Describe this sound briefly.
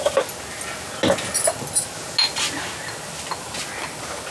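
Several sharp clinks and taps of clay and glazed ceramic spice jars and a metal spoon being handled while seasoning a pot, a few of them ringing briefly, spread out with quiet gaps between.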